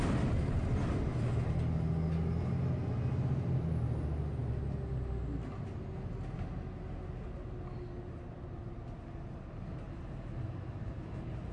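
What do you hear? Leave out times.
City bus running, heard from inside the cabin: a steady low engine drone with a faint high whine that rises in pitch as it gathers speed.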